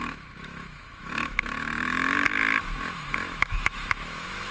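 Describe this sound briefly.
Motocross dirt bike engine racing, its revs rising and falling repeatedly through the gears, heard from a helmet-mounted camera with wind rush on the microphone. Frequent sharp clicks and knocks run through it.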